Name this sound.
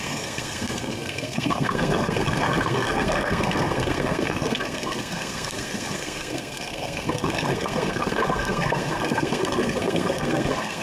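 scuba bubbles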